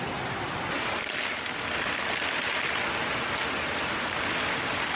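Plastic food packaging from an MRE being handled and opened, crinkling and crackling in short spells about a second in and again from two to three seconds, over a steady rushing background noise.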